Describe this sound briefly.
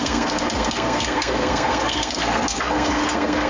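Twin-shaft shredder's steel cutter discs crunching a high-heeled shoe to pieces: a dense crackle of breaking material over the machine's steady hum.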